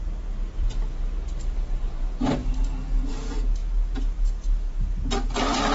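Canon PIXMA TR4750i inkjet printer starting a test print: faint mechanical clicks, then its motor humming briefly about two and a half seconds in and again steadily near the end as the paper feed gets going.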